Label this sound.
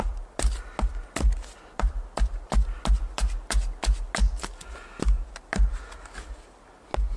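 saw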